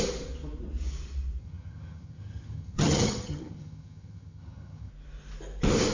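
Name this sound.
kick shield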